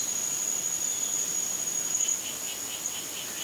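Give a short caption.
Rainforest insect chorus.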